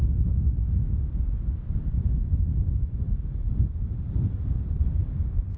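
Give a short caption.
Strong wind buffeting the camera microphone: a loud, gusting rumble.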